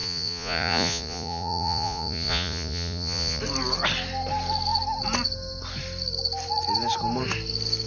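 Crickets chirping in a steady pulsing rhythm, with a warbling trill that recurs every couple of seconds and steady low tones beneath.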